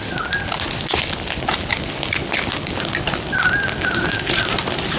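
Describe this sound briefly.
Campfire crackling as a dry grass and leaf tinder bundle catches.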